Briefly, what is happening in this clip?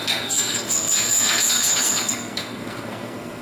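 Rope being hauled through a block-and-tackle pulley to hoist a steel tower section: a run of separate high squeals and scrapes, one with each pull, with short pauses between them.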